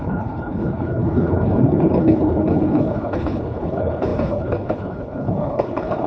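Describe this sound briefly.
Passenger train coaches rolling through a level crossing, wheels clacking over the rail joints in a repeated rhythm under a steady rumble, with the crossing's warning signal sounding a steady tone throughout.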